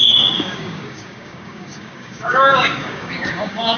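A short, high squeak just after the start, from a wrestling shoe on the mat, then a raised voice about two and a half seconds in, over the low din of a gym hall.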